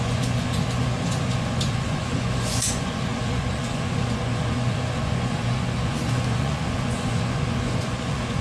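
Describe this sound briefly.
Steady low mechanical hum, unchanging throughout.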